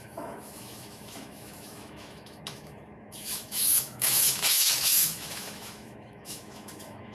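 Hands rubbing over the plastic surface of an adhesive sticky mat, then the thin top film being peeled off its tacky layer: a loud, noisy ripping hiss in several surges lasting about two seconds from roughly midway.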